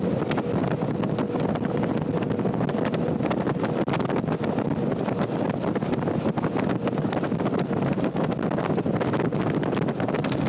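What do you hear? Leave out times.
Steady road and wind noise of a vehicle travelling at highway speed, with wind buffeting the microphone and a faint steady hum underneath.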